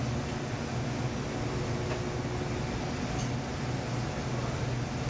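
Steady, loud machinery hum with a strong low droning tone, with a few faint knocks of luggage being handled.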